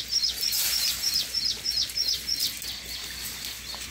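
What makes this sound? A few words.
chirping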